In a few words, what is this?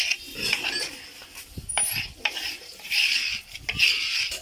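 stirring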